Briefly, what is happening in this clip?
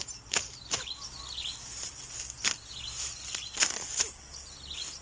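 Parang (machete) chopping through grass: sharp, irregular strokes, about nine in all.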